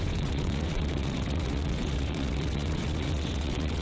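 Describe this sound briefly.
Small camera drone's motors and propellers running steadily in flight, recorded loud and close by its onboard camera: a steady high whine over a low hum.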